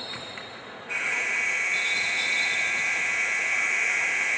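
Gym scoreboard buzzer: one long, loud, steady blast that starts abruptly about a second in, over the noise of the gym.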